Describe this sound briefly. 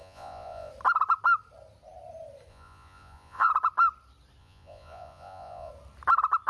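Zebra dove (local perkutut) cooing.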